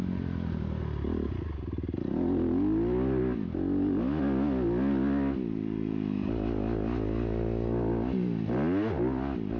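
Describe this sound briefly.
Dirt bike engine ridden hard on a motocross track, heard from on the bike.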